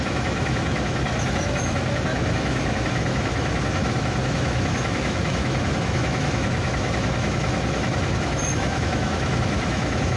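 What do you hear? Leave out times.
Ship's diesel engine running steadily: a constant drone with a steady hum held throughout.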